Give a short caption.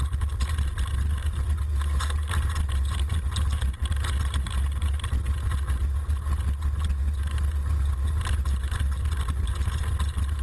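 Mountain bike rolling downhill on a dirt and gravel track, heard as a steady low rumble of wind and tyre vibration on a handlebar-mounted camera, with a few brief rattles.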